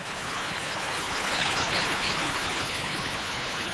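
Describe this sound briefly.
Rushing water of a wide cascading waterfall.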